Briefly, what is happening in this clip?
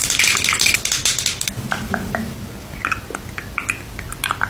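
Close-miked sticky crackling and clicking of a brush working a thick glitter gel.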